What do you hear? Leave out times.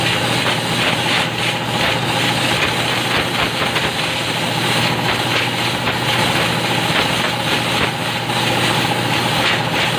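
Compressed air blown through a truck's paper air filter to clean out the dust, hissing in rapid, uneven pulses over a steady mechanical hum.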